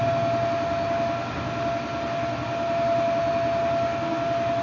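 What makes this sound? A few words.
machine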